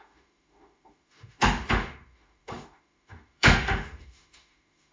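Two loud knocks or bangs about two seconds apart, each with a quick second hit, and a fainter knock between them. Household kitchen handling sounds.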